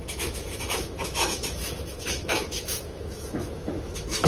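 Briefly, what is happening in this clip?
Marker tip scratching faintly on sketchbook paper in many short, quick strokes while drawing knobby tyres.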